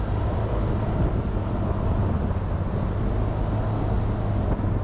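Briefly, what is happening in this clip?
Wind rushing over the microphone of a motor scooter riding along a road, with the scooter's engine running at a steady low hum underneath.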